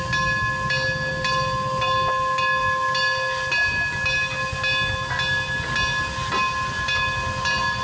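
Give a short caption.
Narrow-gauge coal-fired steam locomotive (D&RGW K-36 Mikado No. 482) standing under steam: a steady whine with several overtones over a regular ticking.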